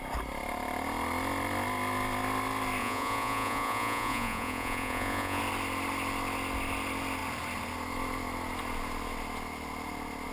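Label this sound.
motorcycle engine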